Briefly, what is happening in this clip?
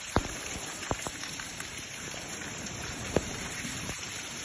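Heavy rain pouring steadily, with water rushing through a flooded street.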